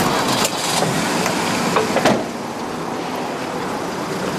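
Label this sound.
car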